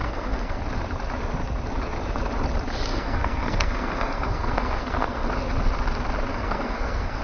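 Mountain bike rolling over a dirt and rock trail: steady tyre and trail rumble with wind buffeting the camera microphone, and a few sharp clicks and knocks from the bike.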